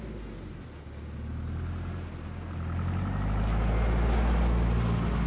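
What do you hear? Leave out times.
Jeep engine pulling under load on a hill track.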